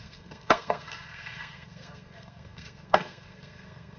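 Two hard knocks of a bamboo pole being struck down against wood or the ground, about two and a half seconds apart. Each hit is followed by a smaller rebound knock.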